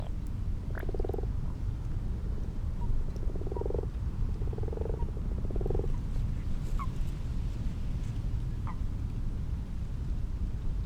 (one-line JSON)
{"title": "Malton, UK - frogs and toads ...", "date": "2022-03-13 00:15:00", "description": "common frogs and toads in a garden pond ... xlr sass on tripod to zoom h5 ... time edited unattended extended recording ... background noise from a cistern filling up ..?", "latitude": "54.12", "longitude": "-0.54", "altitude": "77", "timezone": "Europe/London"}